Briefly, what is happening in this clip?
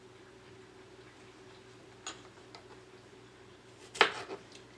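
Kitchen knife slicing a cucumber on a plastic cutting board: a couple of faint taps.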